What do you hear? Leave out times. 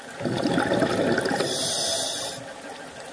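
Scuba diver breathing through a regulator underwater.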